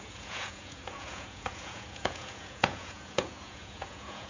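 Keema-stuffed paratha frying in ghee in a flat pan, a steady sizzle, with a metal spatula clicking against the pan several times, three sharper clicks in the second half.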